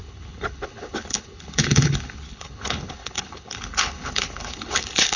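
Clear plastic wrap on a cardboard box being slit and torn off, crinkling and tearing in short crackles, with one sharp snap near the end.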